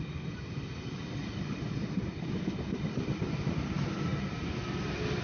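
Double-deck V-set electric intercity train pulling out of a platform and rolling past close by: a steady low rumble of wheels on rail with a faint steady whine above it, and a short run of wheel clacks over rail joints about halfway through.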